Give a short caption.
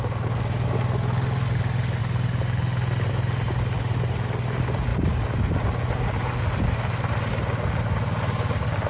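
2019 Honda Rancher TRX420 ATV's 420 cc single-cylinder four-stroke engine running.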